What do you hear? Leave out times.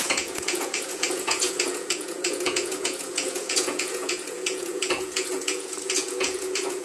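Singer Model 66 treadle sewing machine running steadily, its mechanism giving a fast, even clatter of clicks over a steady hum.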